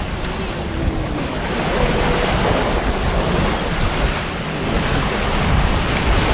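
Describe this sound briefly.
Small waves breaking and washing up a sandy shore, with wind buffeting the microphone in a steady low rumble that swells and eases.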